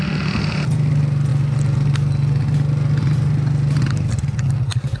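Vehicle engine running steadily while driving over a dirt track. From about four seconds in, clicks and knocks of rattling bumps join the hum.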